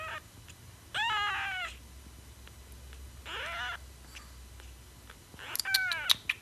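A week-old kitten mewing while being syringe-fed milk: about five short, high-pitched mews, several falling in pitch, the loudest about a second in, with a few sharp clicks near the end.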